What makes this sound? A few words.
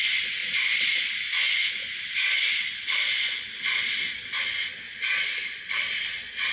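model locomotive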